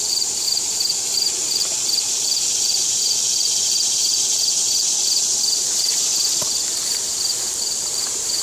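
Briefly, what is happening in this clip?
Outdoor insect chorus: a steady high buzzing that swells and fades.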